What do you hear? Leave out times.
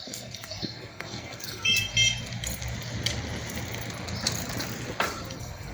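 Outdoor ambience with faint bird chirps and small scattered clicks.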